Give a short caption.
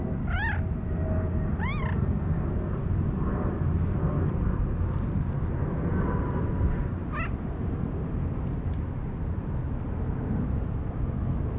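Street cats meowing: a few short meows close together early on.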